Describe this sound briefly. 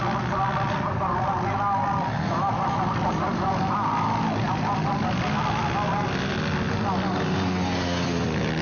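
Several dirt bike engines running at high revs, their pitch climbing and dropping as the riders open and close the throttle around the track.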